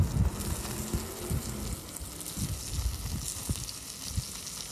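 Ribeye fat sizzling and crackling on a cast-iron Grizzler plate as it burns in a flare-up, with scattered sharp pops. Low thumps and rumbling in the first second or so.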